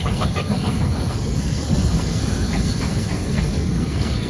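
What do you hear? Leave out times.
Birds calling over a steady low background rumble.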